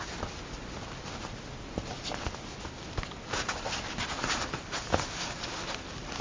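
Handling noise: soft scattered clicks and rustles as a tablet is fitted into and moved about in its case, busier from about halfway through.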